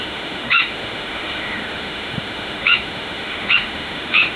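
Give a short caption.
A tern calling.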